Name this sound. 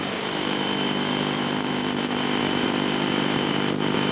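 tape noise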